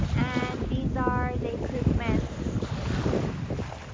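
Wind buffeting the microphone at the waterside, a steady low rumble that eases off near the end.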